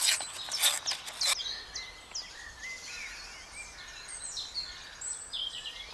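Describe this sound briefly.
Birds chirping and singing over a faint outdoor hiss.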